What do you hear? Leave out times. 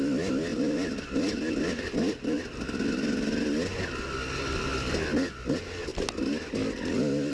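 Dirt bike engine recorded close up from on board, its pitch rising and falling continually as the rider opens and closes the throttle along the trail.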